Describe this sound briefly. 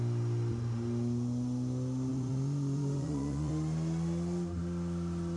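Engine of an open tube-frame track car running on a chassis dyno, driving its rear wheel on the roller.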